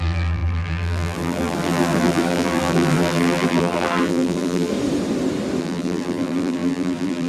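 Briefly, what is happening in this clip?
Twin-engine propeller aircraft running with a steady, evenly pitched propeller drone.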